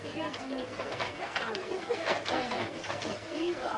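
Indistinct chatter of several people in a room, with short rustles like wrapping paper and a soft cooing sound.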